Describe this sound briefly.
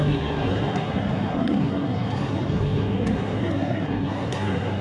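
Steady low hum and rumble of a large indoor badminton hall, with scattered sharp clicks of shuttlecocks being struck by racquets on the courts.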